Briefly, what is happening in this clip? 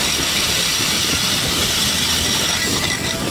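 Cordless drill driving an ice auger through lake ice: the motor whines steadily under a dense grinding of ice chips.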